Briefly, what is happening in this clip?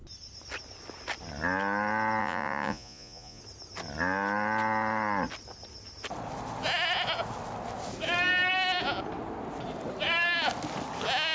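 A run of different animal calls: a low call, two high wavering calls that fall steeply in pitch, a string of short sharp dog yips and barks, two long bleats.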